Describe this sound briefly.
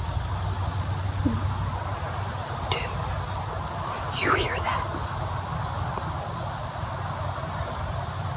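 Insect chorus of crickets.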